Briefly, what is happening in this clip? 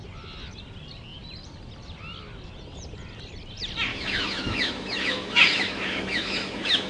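Many small birds chirping steadily.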